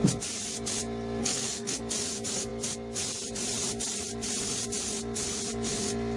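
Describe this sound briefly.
Paint spray gun hissing in many short bursts as black paint is sprayed on, over the steady hum of an air compressor running.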